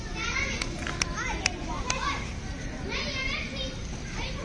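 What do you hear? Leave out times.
Children's voices and calls in the background.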